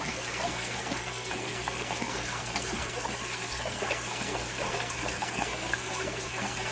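Aquarium water trickling and bubbling steadily from the tank's filter and aeration, over a steady low hum.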